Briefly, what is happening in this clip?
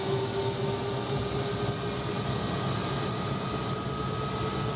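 Turbine helicopter engine running, heard from inside the cockpit: a loud, steady drone under a high turbine whine that rises slowly in pitch as the engine speeds up.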